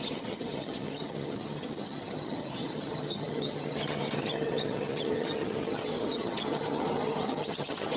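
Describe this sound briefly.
Small songbirds chirping and calling in quick, high notes over a steady outdoor background hiss.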